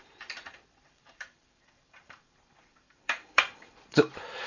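Plastic building-brick bridge sections and their fastening brackets being snapped together by hand: a few sharp plastic clicks about half a second in, then a cluster of louder clicks and a short rustle near the end.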